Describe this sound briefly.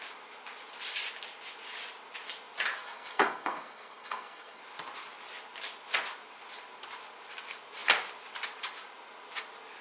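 Thumps and scuffs of a person jumping around a foam roller on a hard floor.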